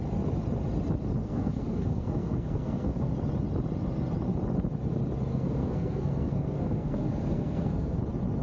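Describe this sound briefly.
Motorcycle engine running while riding along at road speed, mixed with heavy wind noise on the microphone.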